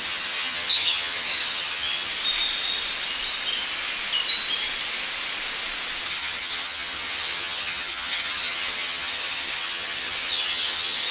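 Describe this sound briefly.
Small birds chirping and twittering throughout, many short high calls overlapping over a faint background hiss.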